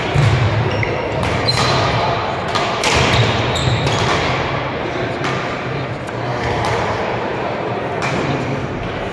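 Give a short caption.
Badminton rally: rackets strike the shuttlecock in a string of sharp, irregularly spaced hits. Shoes give short high squeaks on the court floor, over a steady murmur of voices in the hall.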